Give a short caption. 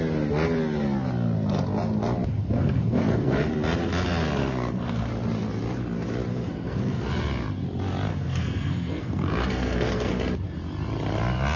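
Motorcycle engines revving hard, the pitch climbing and dropping again and again, with more than one engine heard at times.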